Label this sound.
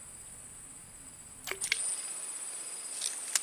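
insects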